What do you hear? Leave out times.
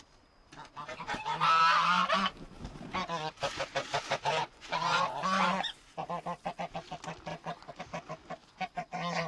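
White domestic geese honking repeatedly while being fed, in loud bouts of calls separated by quieter gaps.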